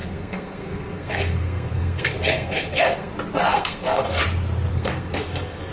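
Steel spoon scraping and stirring soaked sabudana pearls around a small aluminium pan, a run of irregular scrapes against the pan's metal.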